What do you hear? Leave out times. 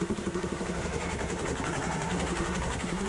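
Small vintage tractor's engine running under way, with a steady, rapid, even beat.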